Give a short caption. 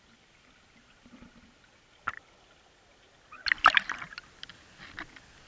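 Muffled sound from a submerged underwater camera: a few faint clicks.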